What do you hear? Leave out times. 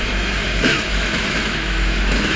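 Honda CR250 two-stroke dirt bike being ridden hard, its engine revving up and backing off again and again, with wind buffeting the helmet-camera microphone.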